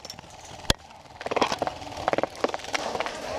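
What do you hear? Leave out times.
An airsoft skirmish.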